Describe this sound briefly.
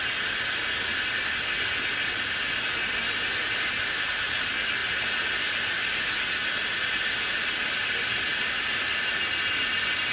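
A steady, unbroken hiss, like air or spray escaping under pressure.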